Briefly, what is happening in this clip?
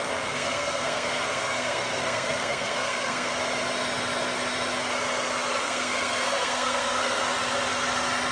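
Hair dryer blowing steadily on a dog's wet fur: an even rush of air over a constant low hum.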